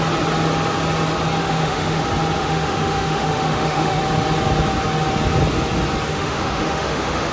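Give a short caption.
Twin outboard motors, about 500 horsepower together, driving a speedboat at speed, heard from inside its cabin: a loud, steady engine drone with a higher steady tone over it, and the rush of water along the hull.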